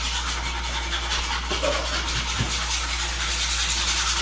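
A steady hiss over a low hum, the hiss turning brighter a little over halfway through.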